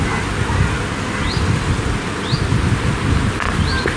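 Outdoor ambience at low level: a few short, rising bird chirps over an uneven low rumble, with one sharp click a little after three and a half seconds.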